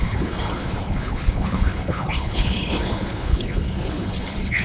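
Birds calling: short, rapidly pulsed high calls, one about two and a half seconds in and another near the end, over faint outdoor background.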